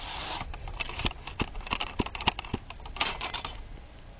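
Wooden ramrod working in the barrel of a muzzle-loading double-barrelled shotgun as a black-powder charge is rammed home: a scrape, a run of sharp taps about a second in, then another scrape just after three seconds as the rod is drawn out.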